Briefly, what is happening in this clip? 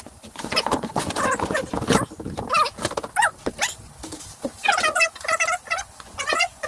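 Telescope tripod and kit being handled and unpacked: a string of clicks and knocks.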